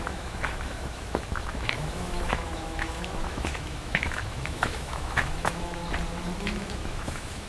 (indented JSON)
{
  "title": "ruin of german ammunition factory in Ludwikowice Klodzkie, Poland",
  "date": "2009-10-17 11:15:00",
  "description": "walking outside the bunkers",
  "latitude": "50.63",
  "longitude": "16.49",
  "altitude": "526",
  "timezone": "Europe/Berlin"
}